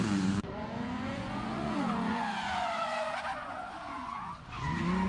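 Motorbike engines running for about a second and a half. The sound then changes abruptly to a car's tyres squealing in a slide, the squeal wavering up and down in pitch.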